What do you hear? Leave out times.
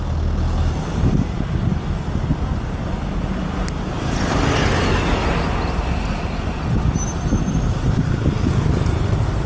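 Diesel engine of a loaded dump truck running and revving up and down as the truck manoeuvres slowly over rough dirt, with occasional sharp clunks.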